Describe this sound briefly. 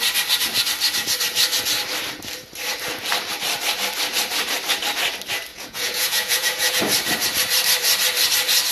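Sandpaper rubbed by hand along a bare wooden walking stick in quick back-and-forth strokes.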